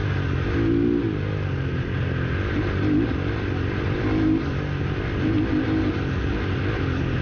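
Motorcycle engine running continuously, its pitch rising and falling as it is revved.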